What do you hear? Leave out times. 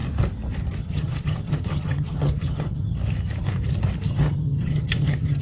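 Stone pestle grinding and crushing fried peanuts against a volcanic stone mortar: a steady gritty scraping with many small clicks and knocks.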